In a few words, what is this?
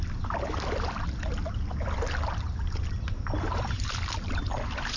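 water splashing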